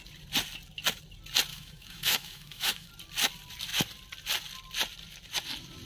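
Manual hedge shears snipping through creeping fig vine leaves and stems in a steady rhythm, about two short sharp cuts a second.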